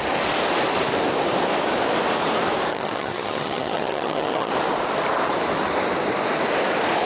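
Surf breaking and washing up a sand beach, a steady rush that swells and eases with each wave.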